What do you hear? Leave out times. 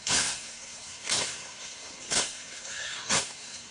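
A blade chopping through tall grass and cane-like stems.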